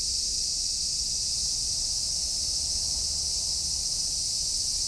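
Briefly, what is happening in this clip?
Dense, steady chorus of insects, a continuous high-pitched shrill that does not let up, over a faint low rumble.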